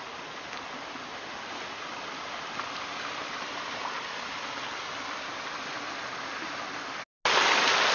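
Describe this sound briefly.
Small woodland waterfall, swollen by days of heavy rain, rushing over rock ledges.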